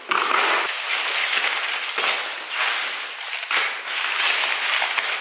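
Packing tape tearing off a cardboard shipping box, then crumpled kraft-paper packing crackling and rustling as it is pulled out by hand, with cardboard flaps scraping.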